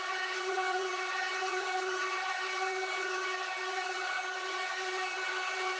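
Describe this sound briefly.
A few light knocks.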